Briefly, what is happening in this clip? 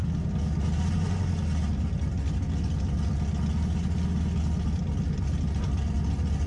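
A 1966 Pontiac GTO's 389 V8 at a drag strip, revving and launching hard, its pitch rising as it pulls away, in several cut-together runs.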